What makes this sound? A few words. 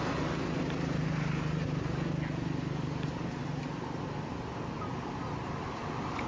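motor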